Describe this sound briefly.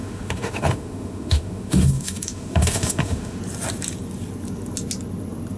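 Old kitchen knife pressed down through dishwasher tablets in their plastic wrappers: a string of sharp, irregular cracks and knocks as the blade breaks through the pressed tablets, with a stretch of plastic wrapper crinkling.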